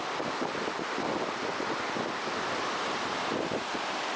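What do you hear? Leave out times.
Mountain stream rushing loudly as whitewater rapids over rocks: a steady, unbroken roar of water.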